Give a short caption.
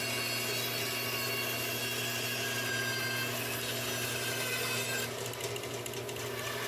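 Bandsaw running with a steady hum while its blade cuts through a stack of wooden spoon blanks.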